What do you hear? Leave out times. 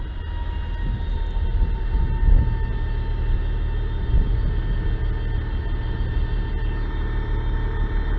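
City bus running close by.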